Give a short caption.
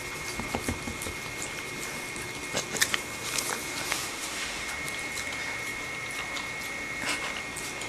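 A puppy mouthing and chewing during rough play.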